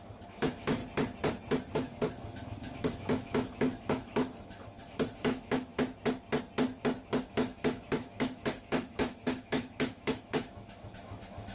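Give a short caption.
Power hammer pounding a red-hot steel knife blade.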